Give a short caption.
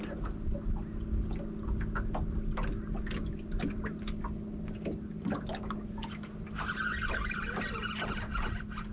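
Lake water lapping against the hull of a fishing boat, with a low rumble and many small ticks and splashes.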